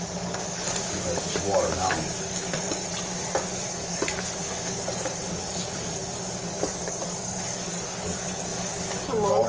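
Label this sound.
tap water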